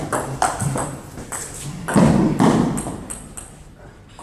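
Table tennis rally: the plastic ball clicks sharply off rubber-faced wooden bats and the table in a quick, irregular series. The two loudest hits come a little over two seconds in, then the clicks thin out and fade as the rally ends.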